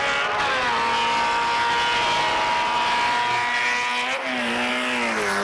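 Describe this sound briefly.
Racing saloon car engines at high revs, the pitch dropping sharply a few times as the drivers lift off or change gear.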